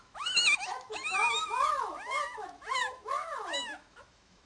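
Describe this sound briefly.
Four-day-old papillon puppy crying: a long run of high-pitched squeals that rise and fall in pitch, packed close together.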